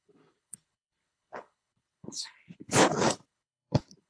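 Choppy, broken-up audio of a video call on a failing connection: short scraps of a remote speaker's voice and codec noise that cut in and out abruptly, with the loudest burst about three seconds in.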